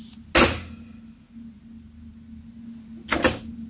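A sharp knock about half a second in and a quick double knock near the three-and-a-half-second mark, over a faint steady low hum.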